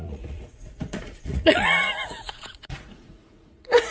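People's voices and laughter, with a loud, drawn-out, wavering vocal sound about two seconds in.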